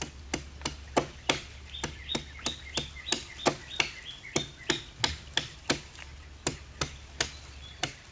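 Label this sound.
wood chopping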